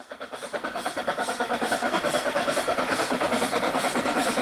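Steam locomotive working at speed, its exhaust beating in a rapid, even rhythm of about five beats a second, growing louder over the first couple of seconds.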